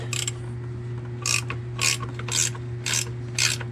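A 15 mm ratcheting box-end wrench clicks in short runs as it is swung back and forth, backing off a nut on a brake master cylinder. After one run near the start, the runs come about two a second from about one and a half seconds in, over a steady low hum.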